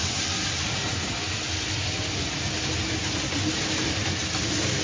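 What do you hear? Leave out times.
Steady din of palm kernel plant machinery: palm nuts pouring down a metal chute and a screw conveyor turning in its trough.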